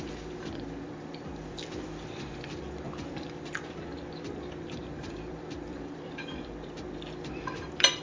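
Eating from a plate: faint chewing and occasional small clicks over a steady low hum, then cutlery clinking and scraping on the plate near the end.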